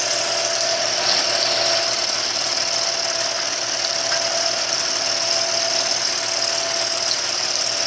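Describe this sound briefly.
A Bridgeport milling machine's 0.625-inch end mill at about 700 RPM cutting a full-depth, full-width slot in a block of aluminum. This first pass is the heaviest. It is a steady cutting noise with a high whine over it.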